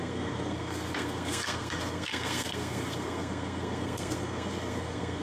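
Pages of a paperback book being turned and handled: a cluster of short papery rustles and flicks in the first half, one more a little later, over a steady low room hum.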